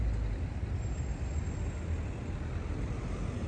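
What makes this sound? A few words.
road traffic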